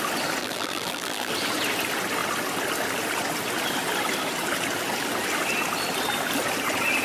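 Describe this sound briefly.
Steady running water, like a stream, with brief high chirps now and then.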